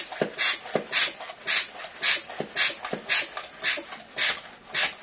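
Hand-pumped vacuum oil extractor being pumped to draw a vacuum that sucks engine oil up through the dipstick tube. Each pump stroke gives a rhythmic hiss of air, about two a second, some with a soft knock.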